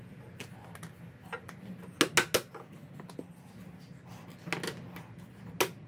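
Sharp light clicks and knocks as a metal speed square and pine beams are handled at a frame joint: a quick cluster of three about two seconds in, then single ones about two and a half and three and a half seconds later.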